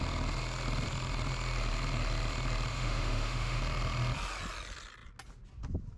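Cordless reciprocating saw cutting through a PVC pipe, running steadily, then winding down and stopping about four seconds in. A few knocks follow, and wind buffets the microphone near the end.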